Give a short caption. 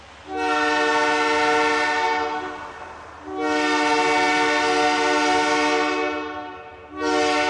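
Cando Rail diesel locomotive's multi-chime air horn sounding the level-crossing signal.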